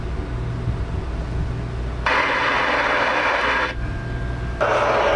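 Receiver static hiss from a Stryker SR-497 ten-meter radio's speaker, switching on and off abruptly. It cuts off at the start, returns about two seconds in for a second and a half, and comes back about four and a half seconds in. A low hum fills the gaps.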